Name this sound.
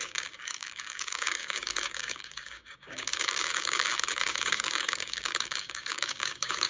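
fabric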